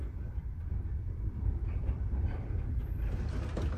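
Passenger train running, heard from inside a sleeper carriage: a steady heavy rumble with faint knocks and rattles.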